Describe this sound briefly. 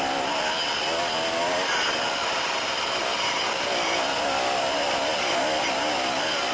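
Dirt bike engine running hard on a trail ride, its pitch rising and falling over and over as the throttle is opened and closed, over a steady rush of noise.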